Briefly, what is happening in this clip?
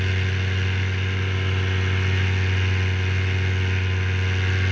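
Parajet V3 paramotor's two-stroke engine running steadily in flight.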